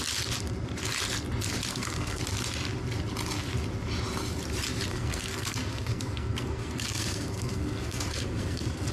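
Paper wrapper around a sandwich crinkling and rustling in irregular bursts as it is handled and unwrapped, over a steady low hum.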